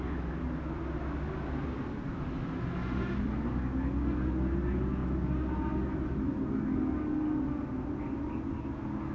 Jacksons Ln, Scarborough, UK - Gold Cup 2020 ...
Gold Cup 2020 ... sidecars and classic superbike pactices ... Memorial Out ... Olympus LS14 intgral mics ...